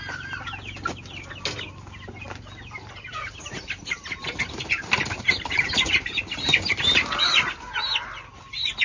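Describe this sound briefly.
Young chickens clucking and peeping in quick short calls while being held in the hand.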